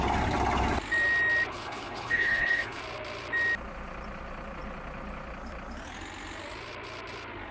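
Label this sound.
reversing alarm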